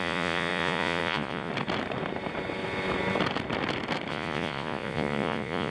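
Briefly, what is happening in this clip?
Outboard motor driving an inflatable boat at speed, a steady engine hum with water rushing along the hull.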